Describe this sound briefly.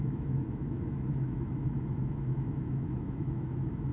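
Jet airliner cabin noise: a steady low rumble of engines and airflow with an even hum underneath.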